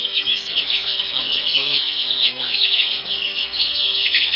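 A brood of chicks peeping all at once: a dense, continuous chorus of high, overlapping cheeps, each sliding downward in pitch.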